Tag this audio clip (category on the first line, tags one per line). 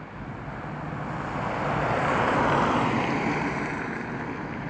Soundscapes > Urban
CarInTampere
vehicle